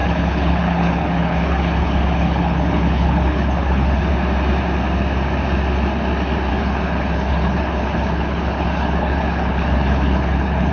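Tamco ALL NEW PRO Z3000 combine harvester, its Isuzu 6BG1 six-cylinder diesel running steadily under load while the machine cuts and threshes rice. A constant low engine drone with the whir of the harvesting machinery, unchanging throughout.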